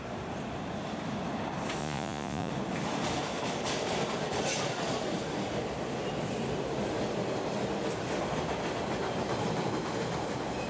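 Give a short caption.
MBTA Orange Line subway train pulling into the station: the rumble of steel wheels on rail grows louder as the cars roll past, with brief high wheel squeals as it slows.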